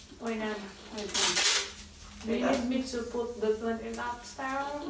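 A person's voice talking or vocalizing without clear words, with two short clattering noises, the louder one about a second in.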